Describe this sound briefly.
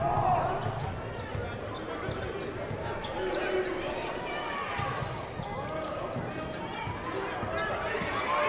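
Basketball game sound in an arena: a ball dribbling on the hardwood court under a steady background of crowd chatter.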